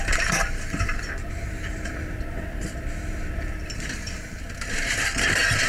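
Handling noise on a firefighter's worn camera: two sharp knocks about half a second apart at the start, a steady low rumble, and a scraping rustle near the end.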